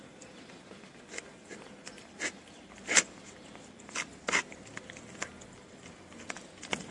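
A mother cat and her kitten eating wet cat food from a plate: faint, irregular wet clicks and smacks of chewing, loudest about two and a half seconds in.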